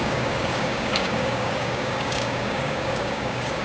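A few faint clicks about a second apart, typical of a socket ratchet tightening a car's oil pan drain plug, over a steady low hum.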